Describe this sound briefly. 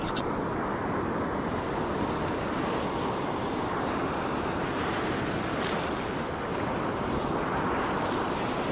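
Ocean surf breaking and washing up the beach in a steady, continuous rush, with wind buffeting the microphone.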